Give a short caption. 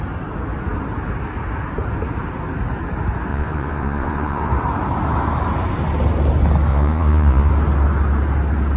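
Steady road traffic noise from a congested multi-lane expressway.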